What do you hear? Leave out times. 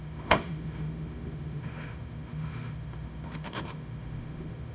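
Metal parts of a small motor and pneumatic slide assembly clinking and knocking on a metal plate as they are handled and fitted by hand.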